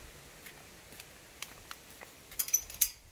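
Light steps on a concrete path, then sharp metal clinks about two seconds in and a louder rattle near the end as the latch of a galvanized chain-link fence gate is handled.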